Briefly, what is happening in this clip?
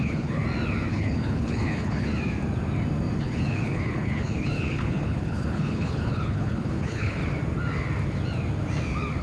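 Crows cawing again and again, many short calls overlapping, over a steady low rumble of city noise.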